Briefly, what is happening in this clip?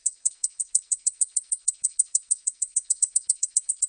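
Japanese bush katydid (줄베짱이, Ducetia japonica) singing: a long series of short, high, dry ticks.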